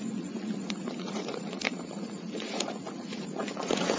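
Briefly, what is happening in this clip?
Steady high-pitched buzz of a tropical insect chorus, with a few sharp clicks scattered through it.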